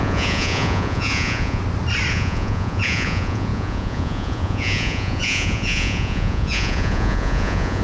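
A bird giving a series of about eight short, harsh calls, each dropping slightly in pitch, over a steady low rumble of distant traffic.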